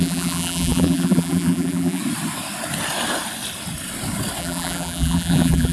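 Wind buffeting the microphone: a low, gusting rumble that eases off in the middle and swells again near the end.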